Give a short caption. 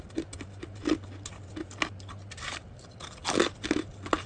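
Freezer frost being bitten and chewed.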